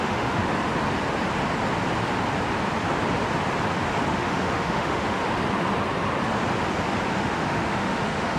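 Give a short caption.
River water rushing over a shallow rocky riffle: a steady, even rush with no break.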